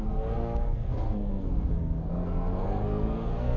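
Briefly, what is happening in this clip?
Ford Shelby GT350R's 5.2-litre flat-plane-crank V8 heard from inside the cabin under hard driving, its pitch climbing and falling several times as the throttle is opened and lifted.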